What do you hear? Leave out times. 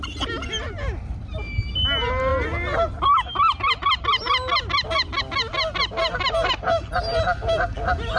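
Herring gull calling.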